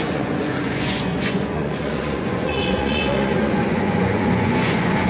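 Steady low background rumble and hiss, with a few faint clicks.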